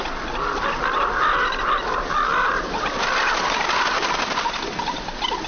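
Short animal calls repeating several times a second over a steady hiss.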